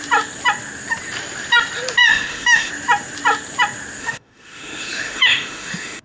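Oriental pied hornbill calling: a rapid series of short notes, about two to three a second, each falling in pitch. After a brief break about four seconds in, one more loud call, then the sound cuts off.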